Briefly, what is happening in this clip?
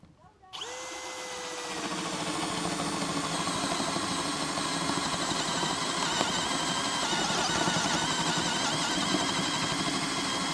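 Bosch GSB 185-LI 18 V brushless cordless drill in low gear, boring a 40 mm hole in wood with a spade bit, larger than the drill's rated 35 mm maximum.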